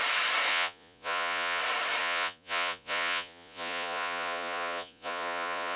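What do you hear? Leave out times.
Airbrush spraying transparent brown paint.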